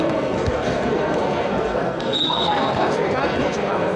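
Indoor arena crowd murmuring and calling out, with a referee's whistle blown once about two seconds in: a single steady shrill tone lasting under a second, the loudest moment.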